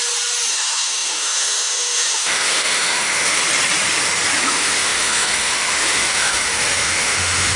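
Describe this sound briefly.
Large wood lathe running with a tool cutting the spinning wood: a steady motor whine that wavers up and down in a regular pattern over the hiss of the cut.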